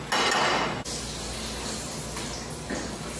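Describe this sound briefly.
Battered fish pieces frying in hot oil in a wok, a faint steady sizzle.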